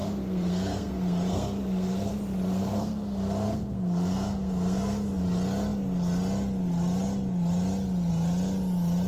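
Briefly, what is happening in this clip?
Off-road 4x4 engine running hard under load in mud, its revs rising and falling in a steady, even wobble.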